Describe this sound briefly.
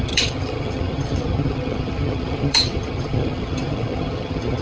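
Obsidian blade edge being pressure-flaked with a copper-tipped flaker.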